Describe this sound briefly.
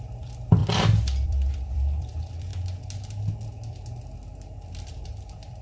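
Hands pressing and patting soft, sticky radish paratha dough flat on a board, over a steady low hum.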